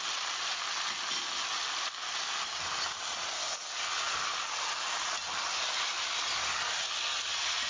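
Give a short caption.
Food frying in a pan: a steady sizzle, with the repeated clicks and scrapes of a spoon stirring against the pan.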